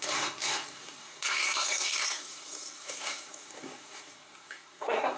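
Water poured into a stainless-steel pot of granulated sugar, splashing for just under a second, with fainter splashes before it. A short, louder sound near the end.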